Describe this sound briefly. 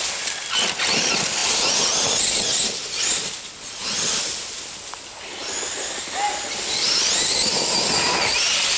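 Radio-controlled monster truck's electric motor and drivetrain whining high, the pitch rising and falling again and again as it accelerates and slows, with loud bursts of noise as it drives over the dirt track.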